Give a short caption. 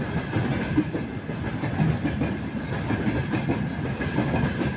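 Work train's flatcars, loaded with track panels, rolling steadily past close by: wheels rumbling and clicking over the rail joints, with a thin steady high ring running through it.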